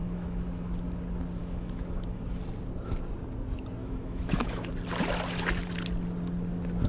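A hooked catfish thrashing and splashing in shallow water at the shore as it is landed, with a burst of splashing about four and a half seconds in that lasts over a second, over a steady low hum.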